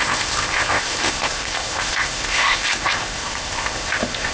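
Kid goats feeding on fresh-cut leafy branches: irregular soft crackles and ticks of leaves and twigs rustled and snapped as they pull and chew, with one sharper tick about two seconds in. No bleating.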